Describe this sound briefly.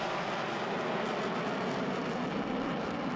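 Four F-16 Fighting Falcon jets flying past in formation: a loud, steady jet rush.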